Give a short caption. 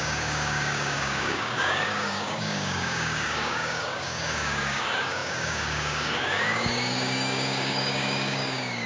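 Shark DuoClean Powered Lift-Away upright vacuum (AX910UK) running with its motorized pet brush tool worked over a fabric sofa cushion: a loud, steady rush of suction under a motor whine that wavers in pitch as the tool moves.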